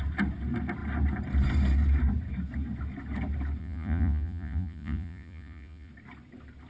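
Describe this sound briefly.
Sailing yacht under way: water washing along the hull and wind rumbling on the microphone, with a few short knocks.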